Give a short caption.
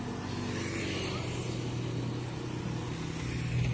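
Street traffic: a car and motorcycles driving past, with engine and tyre noise.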